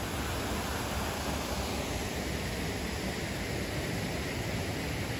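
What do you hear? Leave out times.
Steady rushing of a cascading mountain creek and small waterfall.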